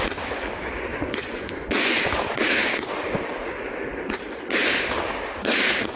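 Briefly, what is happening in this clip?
Pyromax Ventus, a 19-shot 30 mm firework battery, firing shell after shell.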